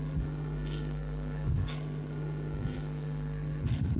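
Steady electrical hum under soft, occasional knocks and scrapes of a spatula stirring bubbling jaggery in a non-stick pan, the knocks coming more often near the end.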